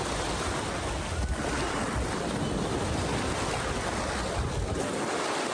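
Small sea waves breaking and washing around a wader's legs in shallow surf, a steady rush of foaming water. Wind buffets the microphone with a low rumble that drops away about four and a half seconds in.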